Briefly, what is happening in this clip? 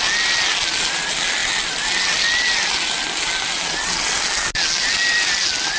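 Greenworks 40V battery-powered grass trimmer running at speed and cutting through tall grass: a high electric motor whine that wavers up and down, over the hiss and swish of the spinning head in the grass.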